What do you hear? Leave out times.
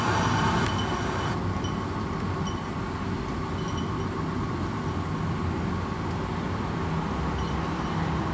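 Steady rushing hum of a Holle Bolle Gijs vacuum waste bin, air being drawn through its open mouth.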